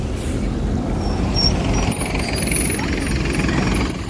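City bus running close by, its engine rumble and road noise swelling and then fading about a second before the end, with a brief sharp sound about halfway through.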